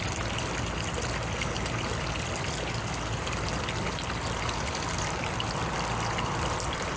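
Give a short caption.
Water pouring steadily from a watering can's spout into a pool of water in the planting basin around a freshly planted sapling, with a few faint clicks.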